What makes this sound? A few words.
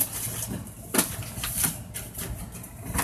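clicks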